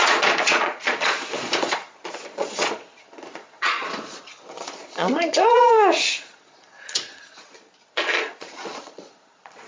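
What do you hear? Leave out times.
Wrapping paper crinkling and rustling as it is pressed, smoothed and folded around a large box, in quick irregular crackles.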